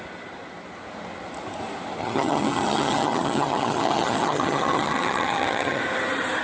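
Electric passenger train passing close by. About two and a half seconds in it gets loud all at once, with wheels clacking over the rail joints, then settles into a steady rolling rumble as the carriages go past.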